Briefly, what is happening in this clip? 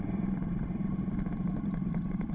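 Motorcycle engine running steadily under way.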